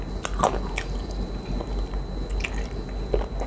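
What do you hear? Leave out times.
A person chewing and biting food up close, with irregular sharp crunches and wet clicks scattered throughout. A faint steady high-pitched whine runs underneath.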